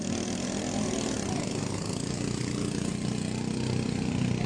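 Several small gasoline engines of racing pump boats running together at a steady pitch.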